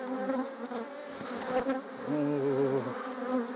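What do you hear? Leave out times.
Honeybees buzzing over a frame lifted from an open hive: a steady hum of many bees, with louder, wavering buzzes from single bees flying close by now and then.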